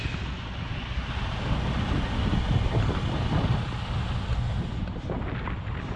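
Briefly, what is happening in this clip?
Semi-truck's diesel engine idling with the truck stopped, heard from inside the cab as a steady low rumble.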